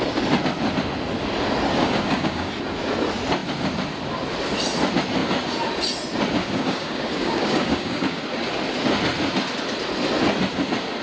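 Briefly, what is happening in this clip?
Freight cars of a long CN freight train rolling past, their wheels clacking steadily over the rail joints, with a few short high squeaks from the wheels.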